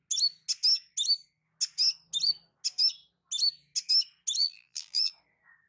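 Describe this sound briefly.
Crimson sunbird calling: short, sharp, high-pitched chirps.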